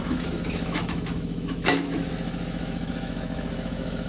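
A steady motor drone runs throughout. About one and a half seconds in comes a single sharp metallic clack from the steel ammo can's lid latch being snapped open.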